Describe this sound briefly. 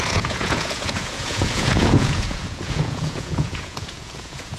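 A rotten dead fir tree cracking and snapping at its hinge as it is pulled over.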